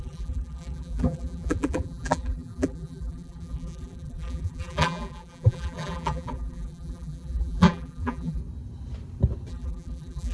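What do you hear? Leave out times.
Intermittent kitchen clatter: scattered knocks and clicks as a frying pan on the stovetop and a spatula are handled.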